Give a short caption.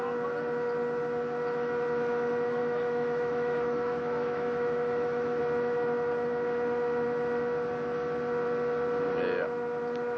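Ship's machinery running: a loud, steady drone with a strong held whine and several overtones above it.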